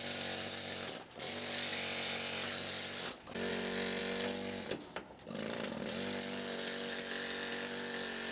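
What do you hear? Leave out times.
Pneumatic carving hammer driving a chisel into stone, a loud continuous buzzing chatter.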